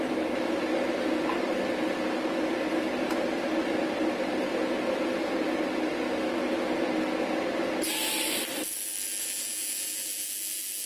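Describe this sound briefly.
TIG welding arc on aluminium.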